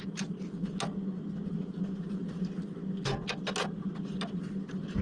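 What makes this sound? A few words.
engine hoist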